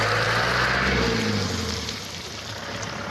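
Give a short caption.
A motor vehicle driving past close by.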